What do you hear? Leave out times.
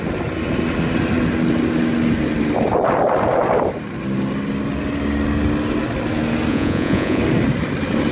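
Yamaha motorcycle engine running at low revs while riding along slowly.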